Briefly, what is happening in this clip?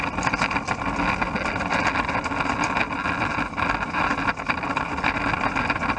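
A-series slow-speed plastic granulator grinding glass-filled nylon parts: a steady machine drone with a dense, continuous crackle and clatter of hard plastic being cut and tumbled by the rotor.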